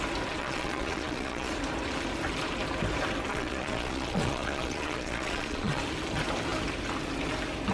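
Wooden spatula stirring and tossing saucy bow-tie pasta in a pot on a hot burner: steady wet stirring and light sizzling, with a few soft knocks of the spatula against the pot.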